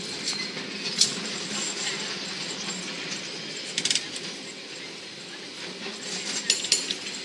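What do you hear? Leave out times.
San Francisco cable car running along its rails: a steady rattling rumble, broken by sharp metallic clinks and clanks a few times.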